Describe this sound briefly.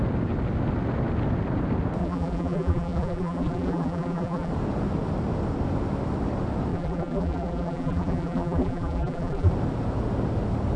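Motorboat running at speed.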